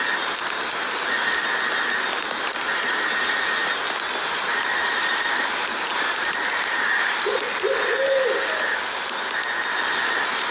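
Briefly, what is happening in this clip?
Night-time nature ambience.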